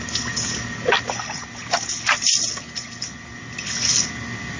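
Water sloshing in a plastic bowl and splashing in a few short pours onto a gutted groundhog carcass on a wooden cutting board, rinsing it off.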